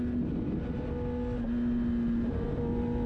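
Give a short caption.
Inline-four sport motorcycle engine being ridden hard: the pitch climbs under throttle and drops suddenly at several gear changes, over a steady rushing noise.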